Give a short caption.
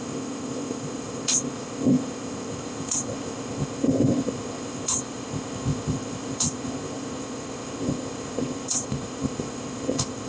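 Computer mouse clicking.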